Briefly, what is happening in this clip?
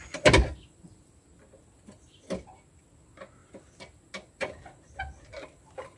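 Irregular light metallic clicks and ticks of a wrench working a bolt at the rear drum-brake backing plate of a Toyota Land Cruiser BJ60, during a brake wheel-cylinder repair.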